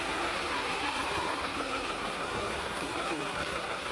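Farm tractor's diesel engine idling steadily close by.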